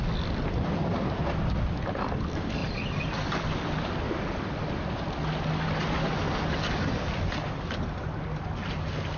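Outdoor wind noise buffeting the microphone over water washing on rocks, with a faint low drone coming and going and a few light clicks.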